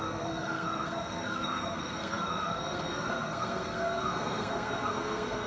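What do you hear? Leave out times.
Overhead travelling crane hoisting a railcar body: a steady motor hum.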